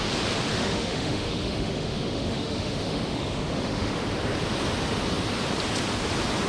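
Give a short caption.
Atlantic Ocean surf breaking on a sandy beach.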